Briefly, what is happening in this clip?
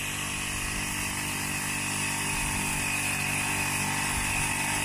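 Small engine of a motorized backpack sprayer running steadily as it sprays.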